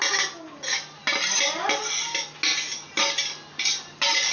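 Metal spatula scraping and knocking against a stainless steel pan, tapping the sautéed mixture out into the batter: a string of short, irregular scrapes and clinks.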